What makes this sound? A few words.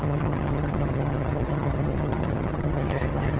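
car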